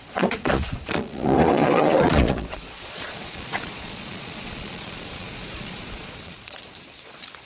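Volkswagen Westfalia camper van's sliding side door pulled shut: a few knocks, then a loud rolling rush that ends in a slam about two seconds in. Later comes a stretch of jingling keys, and a sharp knock at the end.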